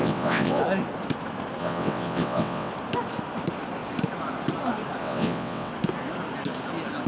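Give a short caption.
A football being kicked back and forth in a quick passing drill.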